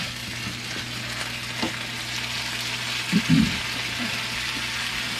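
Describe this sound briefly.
Broccoli, carrots and squash sizzling steadily in an electric wok.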